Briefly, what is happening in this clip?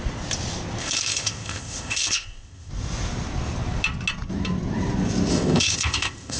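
Socket ratchet clicking on the catalytic converter's flange nuts, mixed with irregular metal clinks and scrapes from tools and exhaust parts being handled.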